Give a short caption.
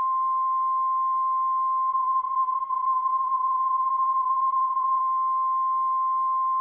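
Steady 1 kHz line-up test tone accompanying SMPTE colour bars on a videotape.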